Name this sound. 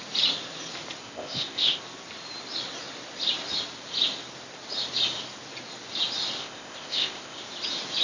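bird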